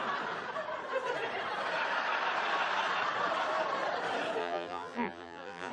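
Sitcom studio audience laughing at a punchline, a long wave of crowd laughter that dies away near the end.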